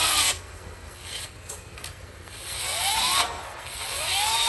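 Cordless drill-driver turning the screw terminals on a circuit breaker in a distribution board, in three short runs. Each run is a motor whine that climbs in pitch and then falls away as the trigger is squeezed and released.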